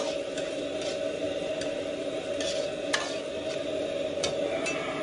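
Stir-frying in a wok: a metal spatula knocks against the pan about seven times at uneven intervals while food sizzles over a steady kitchen hum.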